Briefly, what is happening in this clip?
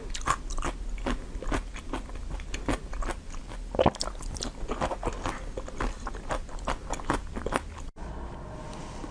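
Close-up biting, crunching and chewing of frozen sweets, a dense run of crackling bites.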